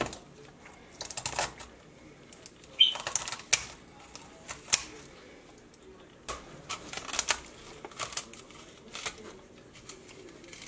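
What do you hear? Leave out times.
Kitchen shears snipping and crunching through a raw whole chicken along its backbone: a run of irregular sharp snips and bone cracks.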